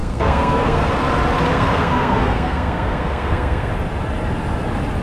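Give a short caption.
Steady low rumble of city street traffic, heard from a moving bicycle.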